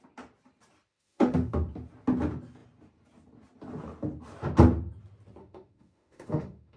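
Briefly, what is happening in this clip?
Irregular plastic knocks and thuds, in clusters, from a tumble dryer being emptied and opened up for cleaning: the drum emptied, its lower cover panel taken off and the compartment beneath opened.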